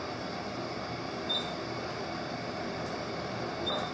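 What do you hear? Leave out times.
Otis traction elevator car travelling upward.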